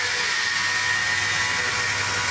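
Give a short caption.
Multi-blade rip saw running and ripping a board of green timber: a steady hum and high whine from the spinning blades under the hiss of the cut.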